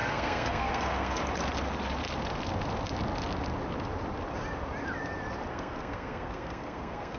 Berlin: Vermessungspunkt Friedelstraße / Maybachufer - Klangvermessung Kreuzkölln ::: 28.12.2012 :::17:06